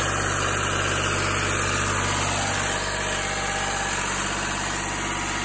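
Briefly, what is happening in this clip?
Small gasoline engine of a Vermeer trencher running steadily as the machine is driven up onto a trailer deck.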